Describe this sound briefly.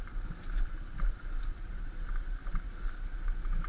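Small trail motorcycle riding along a rough dirt track, its engine running steadily over a low rumble.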